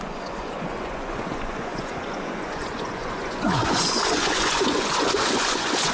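Shallow stream running over rocks, then about three and a half seconds in, close splashing in the water for a couple of seconds, louder than the stream.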